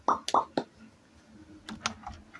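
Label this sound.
clicks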